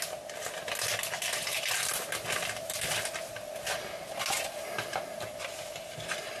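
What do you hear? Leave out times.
Crinkling, rustling and small clicks of fly-tying materials being handled at the vise.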